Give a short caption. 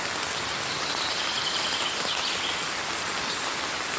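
Steady rain, an even hiss with scattered faint drop ticks.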